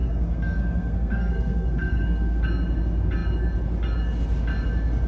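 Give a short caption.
Diesel freight locomotives approaching, their engines a steady low rumble that grows louder.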